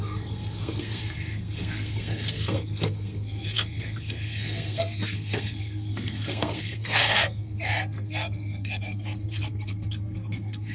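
Eating noodles: chewing and mouth noises, with plastic forks clicking and scraping in a foil tray, as many short sharp ticks over a steady low hum.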